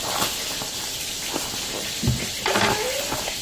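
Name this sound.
plastic bag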